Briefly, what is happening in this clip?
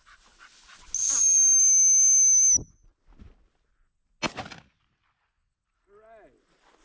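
A shrill gundog training whistle used to handle a working cocker spaniel.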